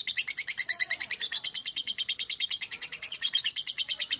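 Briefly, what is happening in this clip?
Lovebirds singing in a long, fast, unbroken chatter of high chirps and trills.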